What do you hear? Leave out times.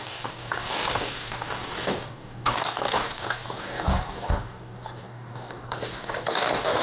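Bubble wrap crinkling and crackling as it is pulled off a boxed radiator.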